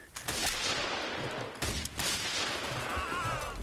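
Massed musket fire of a battle: a continuous crackle of shots, with a few louder single reports standing out.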